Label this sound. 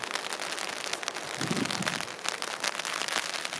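ambient noise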